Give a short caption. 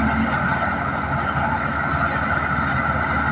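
Komatsu D61EX crawler bulldozer's diesel engine running steadily under load while it pushes a pile of earth, together with the noise of its tracks.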